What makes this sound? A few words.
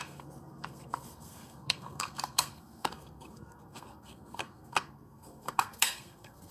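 rifle bolt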